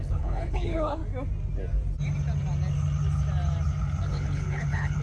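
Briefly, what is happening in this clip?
Pickup truck engine running at a steady low idle, its deep hum holding for most of the stretch and changing suddenly a few times, with people's voices in the background.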